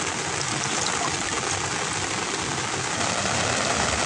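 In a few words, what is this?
rain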